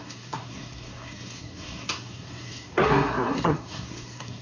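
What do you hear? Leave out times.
A few light clicks and knocks.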